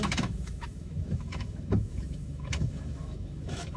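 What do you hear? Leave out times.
Steady low rumble of a car's engine and tyres heard from inside the cabin as it drives, with several short, sharp knocks scattered through it.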